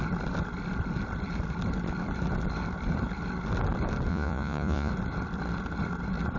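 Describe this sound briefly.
Wind buffeting the microphone of a bicycle-mounted bullet camera while riding a road bike at speed, over a steady rumble of tyres on asphalt.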